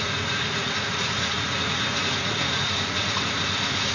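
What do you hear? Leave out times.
Steady hum and whir of an electric motor running at constant speed, even in level throughout.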